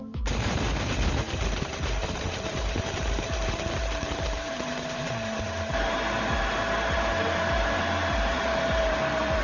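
Orpat 1200 W mixer grinder running at full speed, grinding dry turmeric (haldi) in its small stainless-steel jar: a steady motor whine over a rough rattling grind. It grows louder and brighter about six seconds in, then the whine falls in pitch as the grinder is switched off near the end.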